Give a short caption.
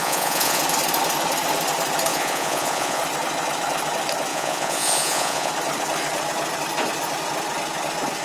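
Diesel engine of a small four-wheel diesel shunting locomotive running steadily.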